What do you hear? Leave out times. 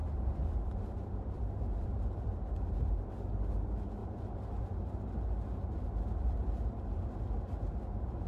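Steady low rumble of a car's engine and tyres on a snow-covered highway, heard from inside the cabin.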